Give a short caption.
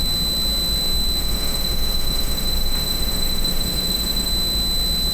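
Steady low electrical hum with a faint hiss and thin high-pitched steady tones: the background noise of the recording.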